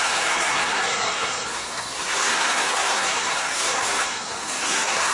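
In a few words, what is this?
rushing noise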